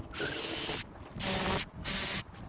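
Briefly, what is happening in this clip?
Dry grass and brush rustling in about a dozen short bursts as weeds are pulled up and gathered by hand.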